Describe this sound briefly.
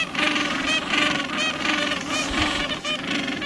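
Adélie penguin colony calling: many short, pitched calls overlap and repeat without pause.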